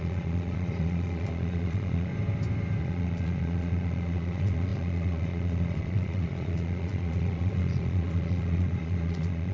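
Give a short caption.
Claas Axion 850 tractor's six-cylinder diesel engine running steadily under load while pulling a reversible plough through the soil, a constant deep rumble.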